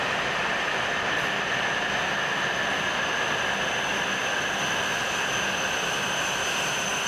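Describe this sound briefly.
Hokuriku Shinkansen train running, heard from inside a passenger car: a steady rush of wheel and air noise with a faint high whine.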